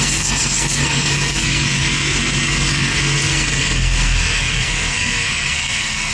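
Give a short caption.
Cobbler's finishing machine running with a steady motor hum, its abrasive wheel buffing the worn leather sole and heel edge of a shoe with a gritty sanding hiss.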